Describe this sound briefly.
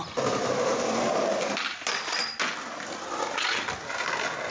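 Skateboard wheels rolling over concrete, broken several times by sharp clacks of the board popping and slapping down on the ground as a rail trick is tried again and again.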